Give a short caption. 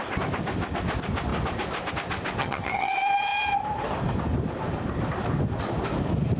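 Heritage passenger train running along the line, a steady rumble and clatter of coach wheels on the rails heard from a carriage window.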